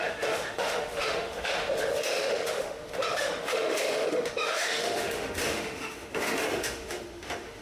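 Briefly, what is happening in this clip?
Sheet-metal Colorbond fascia being handled and worked with a hand tool: irregular clicks, knocks, scrapes and rattles of thin painted steel.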